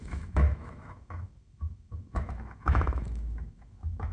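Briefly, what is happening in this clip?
Scattered knocks, clicks and rustling as an opened LCD TV is handled, its main circuit board and metal chassis being moved about.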